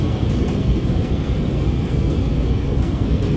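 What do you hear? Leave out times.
Ride noise inside an Alstom MOVIA R151 metro car running into a station and slowing to a stop: a steady low rumble from the running gear.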